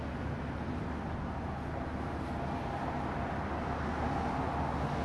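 Steady outdoor hum of distant traffic, growing gradually louder toward the end as a vehicle's hum rises above it.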